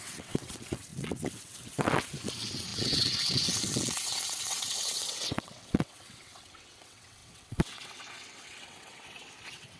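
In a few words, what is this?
garden hose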